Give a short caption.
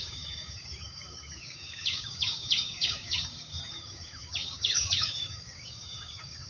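Wild birds chirping in repeated short bursts over a steady, high-pitched drone of insects.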